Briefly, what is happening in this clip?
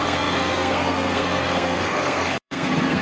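Tata Hitachi tracked excavator breaking rock at a tunnel face: its diesel engine runs under load while the hydraulic rock breaker hammers steadily, heard inside the rock tunnel.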